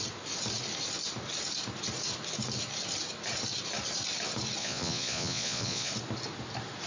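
A wire whisk beating semolina (suji) cake batter in a stainless steel bowl, with repeated scraping and light clinking of the wires against the metal. The batter is being thinned with added milk. The strokes ease off near the end.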